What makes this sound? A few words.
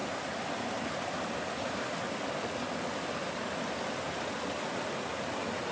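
stream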